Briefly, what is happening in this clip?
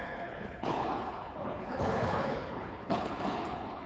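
Padel ball knocks: several sharp hits of ball on racket, floor and walls that ring on briefly in the large hall.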